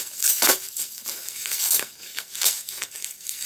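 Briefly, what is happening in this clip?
Plastic bubble wrap crinkling and crackling as it is pulled off a wrapped piece by hand, in uneven handfuls with a few louder crackles.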